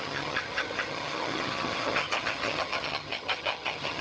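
Greyhound track's mechanical hare running along its rail towards the traps: a steady hiss with a series of clicks that grows louder and quicker about halfway through as it nears.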